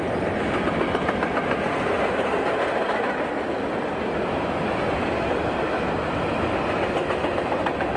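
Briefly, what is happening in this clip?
Freight cars of a long train rolling steadily past, steel wheels clicking over the rail joints with a continuous rumble and rattle.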